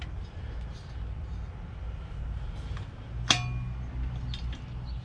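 Metal parts clinking during hand work on a motorcycle exhaust: a few light clicks, then one sharp metallic clink about three and a half seconds in that rings briefly. A low steady hum runs underneath.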